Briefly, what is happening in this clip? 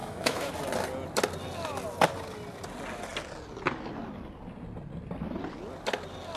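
Skateboard wheels rolling on concrete, with several sharp clacks as the board pops and lands. The board also scrapes along a concrete ledge.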